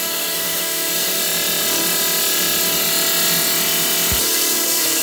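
Twin-cylinder Briggs & Stratton lawnmower engine, fitted with a turbocharger and a blow-through motorcycle carburetor, running at a steady speed with its turbo charge pipe disconnected.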